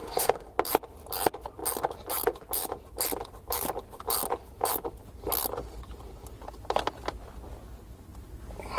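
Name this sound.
ratchet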